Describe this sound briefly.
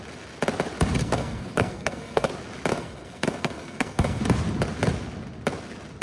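Fireworks display: a rapid, unbroken string of sharp bangs and pops.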